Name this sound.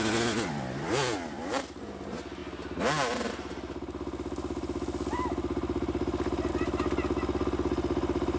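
dirt bike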